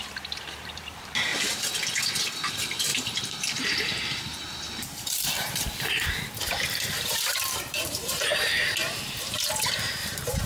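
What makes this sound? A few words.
water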